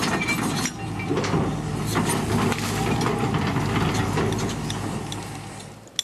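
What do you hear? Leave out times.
Excavator's diesel engine running under load with clanking, a steady low hum under mechanical noise.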